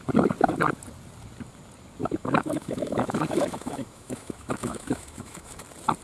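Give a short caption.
People eating with their hands close to the microphone: irregular chewing and lip-smacking, with scattered small clicks and rustles.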